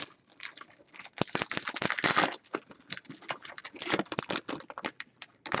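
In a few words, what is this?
card pack wrapper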